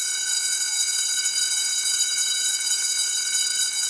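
A long, continuous censor bleep: one steady high-pitched tone with several overtones, held without a break, bleeping out a stretch of shouted speech.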